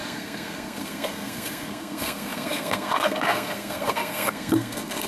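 Hands packing a clock into a cardboard box: faint handling and rustling, with a few light taps about three seconds in and a sharper knock near the end.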